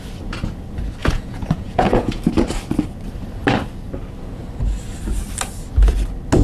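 Trading cards and their packaging being handled: scattered soft rustles and clicks, with three sharper taps spread through.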